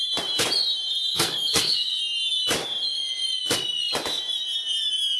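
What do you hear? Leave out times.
A firework barrage firing a rapid string of shots, each with a high whistle that slides slightly down in pitch, for about two-thirds of the time.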